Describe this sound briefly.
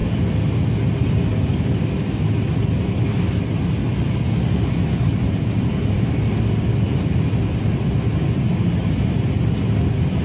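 Airliner cabin noise during landing.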